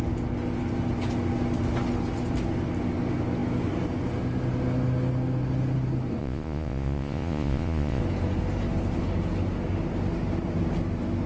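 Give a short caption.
Scania DC9 nine-litre six-cylinder diesel of a Scania K94UB bus, heard from inside the passenger cabin while driving.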